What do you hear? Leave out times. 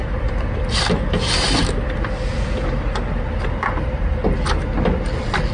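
Scattered clicks, clinks and short scraping rasps of a ratchet with a 10 mm socket and extension working on a car battery's metal hold-down bracket, over a steady low hum.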